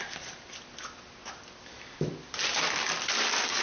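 A single soft knock, then a plastic bag of pelleted neem cake crinkling loudly as it is picked up and handled.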